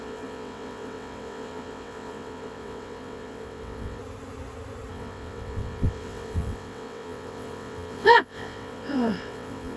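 Swarm of honeybees buzzing steadily around an open hive as they are shaken in from branches. There are a couple of low thumps about six seconds in, and near the end two loud, brief buzzes that drop in pitch as bees fly close past.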